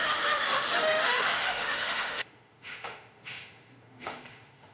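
A roomful of students laughing together, a loud mass of laughter that cuts off suddenly about two and a half seconds in. After that there are only a few faint, short sounds.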